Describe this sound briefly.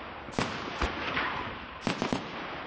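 Aerial firework shells from a Senatore Fireworks display bursting in the sky.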